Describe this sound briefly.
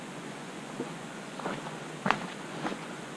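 Footsteps on a dirt forest trail, heard from a forehead-mounted camera.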